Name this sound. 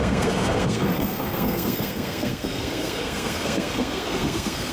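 train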